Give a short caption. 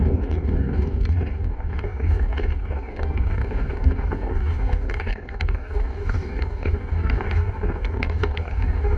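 Steady rumble of wind and riding noise on a camera carried on a single-speed cyclocross bike being raced over rough ground.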